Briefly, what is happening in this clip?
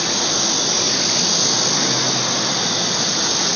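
Insects chirping in a steady high-pitched chorus.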